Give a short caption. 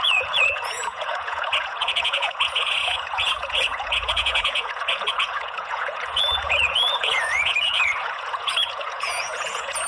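Orange-headed thrush singing over steady running water: short whistled phrases that swoop up and down.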